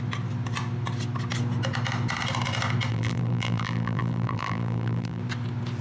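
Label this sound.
utensil scraping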